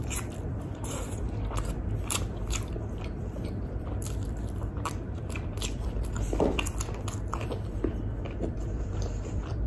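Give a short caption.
Close-miked chewing and biting of sauce-dipped grilled chicken.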